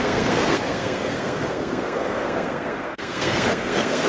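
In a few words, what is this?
ocean surf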